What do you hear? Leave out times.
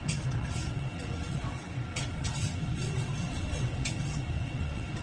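Flat spatula scraping and tapping against a metal kadai while stirring, in short irregular clinks and scrapes over a steady low hum.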